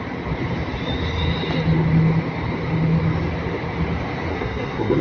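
Engine of a Marcopolo G8 double-decker coach running as the coach pulls slowly past and turns, a steady low rumble with tyre and exhaust noise. A brief high squeal comes about a second in.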